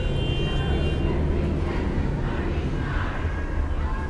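Outdoor city street background: a steady low rumble of traffic with faint, distant voices.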